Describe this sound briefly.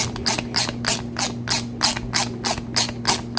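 Stanley 89818 CR-V hand ratchet being worked rapidly back and forth.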